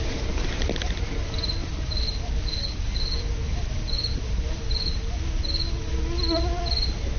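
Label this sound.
cricket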